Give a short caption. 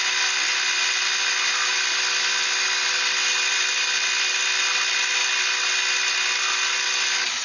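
Metal lathe running steadily under power with a fixed whine of several tones while a chamfer is turned on a steel workpiece.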